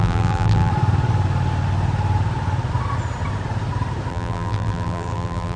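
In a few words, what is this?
vehicle engine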